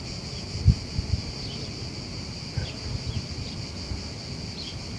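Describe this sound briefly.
Cicadas singing in chorus: a steady, unbroken high buzz.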